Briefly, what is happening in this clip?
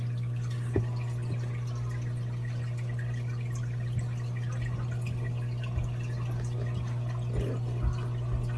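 Home reef aquarium running: a steady low hum of its pumps with water trickling and dripping.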